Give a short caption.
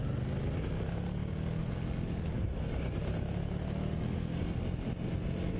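Motorcycle engine running at road speed.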